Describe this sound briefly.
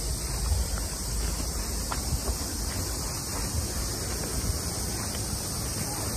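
A steady chorus of summer insects in dense hillside vegetation, with faint footsteps on a gravel path underneath.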